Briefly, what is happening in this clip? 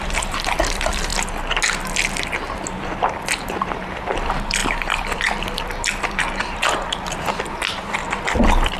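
A person chewing and biting meat and rice, with irregular wet clicks and lip smacks.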